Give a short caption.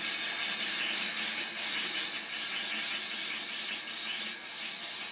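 Metal lathe running while a cutting tool turns down the outside of a cast iron cylinder blank.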